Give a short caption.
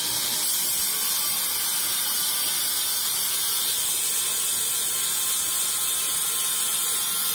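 Vertical band saw running steadily as it rips lengthwise through an akashi (earleaf acacia) log.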